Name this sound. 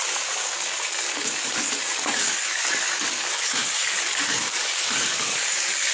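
frying meat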